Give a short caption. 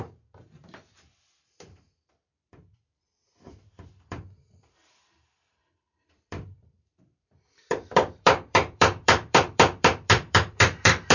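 Scattered knocks and tool clatter.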